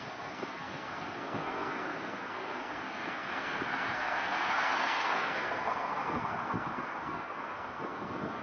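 Jet airliner engine noise swelling to a peak about halfway through and then fading, with wind buffeting the microphone throughout.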